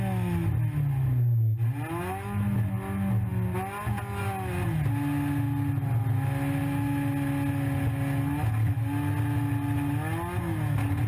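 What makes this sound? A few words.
car engine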